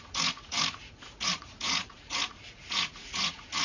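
Hand trigger spray bottle squirting water in a quick series of short hissing sprays, about two a second, wetting fresh cement.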